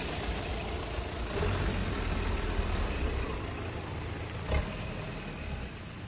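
Off-road 4x4 engine running at low revs, a steady rumbling drone, with two short knocks, one about one and a half seconds in and a sharper one about four and a half seconds in; the sound eases off toward the end.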